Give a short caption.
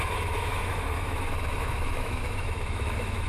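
Steady, muffled rumble of an ATV riding along a dirt trail, heard through a helmet-mounted camera, with wind buffeting the microphone.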